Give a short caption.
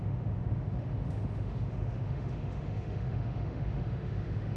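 Steady low rumble of a car ferry's engines and machinery.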